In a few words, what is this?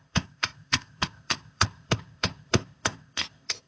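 hammer and chisel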